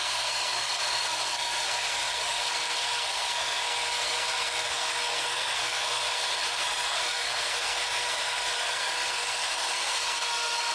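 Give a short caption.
Compact trim router running at a constant full speed with a steady high whine, routing a circle into a wooden guitar top.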